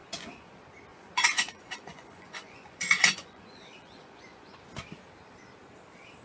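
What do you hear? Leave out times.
Short clinks and clatters of camping gear being handled while camp is packed up.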